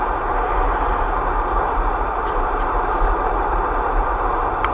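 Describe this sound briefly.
Steady running noise of a vehicle driving along at speed, engine and road noise blended, with a few scattered light clicks.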